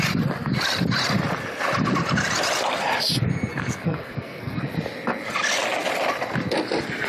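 Traxxas 1/16 Slash 4x4 electric RC truck driving over gravel and cracked asphalt, its tyres crunching and scrabbling, with two sharp knocks in the second half.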